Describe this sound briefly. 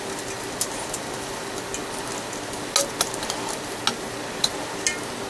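Scattered light clicks and taps of broken porcelain pieces touching as they are dry-fitted together by hand.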